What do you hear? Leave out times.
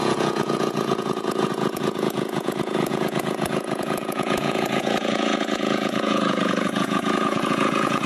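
Old two-stroke chainsaw running at low speed.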